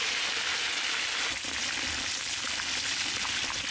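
Whole rohu fish deep-frying in hot oil in a karai: a steady sizzle, with a few faint crackles in the second half.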